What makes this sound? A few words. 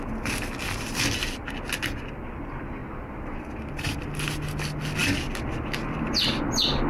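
bird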